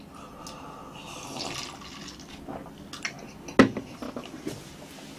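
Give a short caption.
Close-up eating sounds: chewing roasted sweet potato topped with kimchi, with scattered small clicks and taps from chopsticks and a jar, and a couple of sharper knocks.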